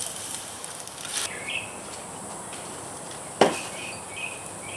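Water being poured from a pitcher into a foil water pan over hot charcoal, hissing, stops about one and a half seconds in. After it come a run of short high chirps over a steady high drone, and one sharp click just past the middle, the loudest sound.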